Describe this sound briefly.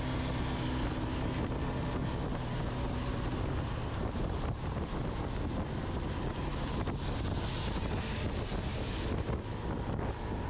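Steady rush of wind over the microphone while riding a Motolux MTX 125 motorcycle at highway speed on a wet road.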